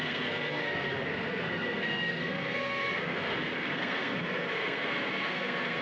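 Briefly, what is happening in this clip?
Loud orchestral film score with long held chords over a dense, noisy roar.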